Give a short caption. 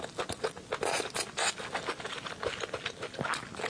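Close-miked eating.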